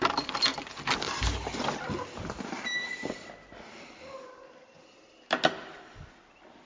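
A key clicking into a door lock and turning, with keys jangling on their ring, then the door unlatching and swinging open with a short squeak. Near the end comes one sharp click of a wall light switch being flipped.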